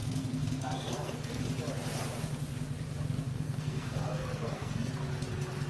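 Small pickup truck's engine running with a steady drone as it moves slowly under a heavy load. Faint voices call out about half a second in and again near the end.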